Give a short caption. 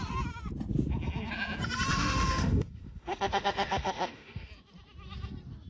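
Goats bleating: several wavering calls one after another, some overlapping.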